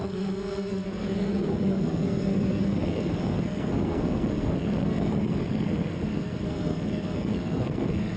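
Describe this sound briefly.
Quadcopter's electric motors and propellers running with a steady whine, heard from a camera mounted on the frame.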